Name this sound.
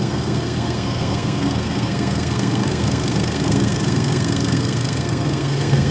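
bandsaw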